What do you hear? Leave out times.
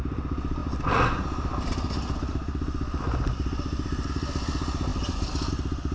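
Lexmoto LXR 125 motorcycle's 125cc engine running through an aftermarket Black Widow exhaust.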